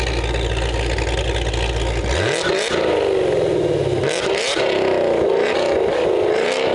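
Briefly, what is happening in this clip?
Hennessey Exorcist's supercharged 6.2-litre V8, with headers and a straight-pipe exhaust, at full throttle as the car passes close and pulls away. Its pitch climbs and drops with each gear shift.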